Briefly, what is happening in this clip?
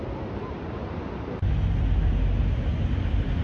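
Outdoor ambient noise at night.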